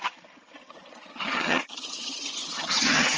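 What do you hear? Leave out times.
Mountain bike tyres rolling over a wet dirt trail, crackling and getting louder as the bike approaches.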